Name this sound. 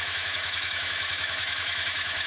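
starter motor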